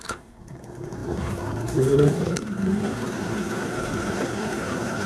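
Hoverboard hub motor in a friction drive spinning up against a bicycle's rear tyre: a motor whine rising in pitch for a second or two, then running steadily at full speed. A few light clicks come before it starts.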